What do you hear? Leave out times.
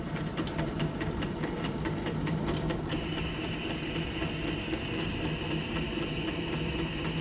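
Wade 8A manual lathe running under power on an internal thread-cutting pass, half nut engaged so the leadscrew drives the carriage.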